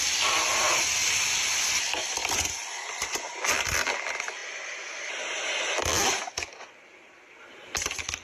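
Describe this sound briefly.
Crinkling and rustling of plastic packaging and film, with sharp clicks of a plastic lid and container being handled, as a self-heating instant rice pot is unpacked and a plastic-wrapped spoon is unwrapped.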